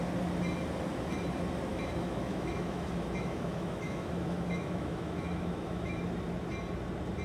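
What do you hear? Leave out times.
Amtrak Pacific Surfliner bilevel passenger cars rolling slowly past along the platform, wheels rumbling on the rails.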